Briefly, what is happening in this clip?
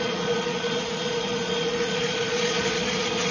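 Router spindle of a Mostly Printed CNC (MPCNC) running with a steady whine over the rushing of a dust-collection vacuum.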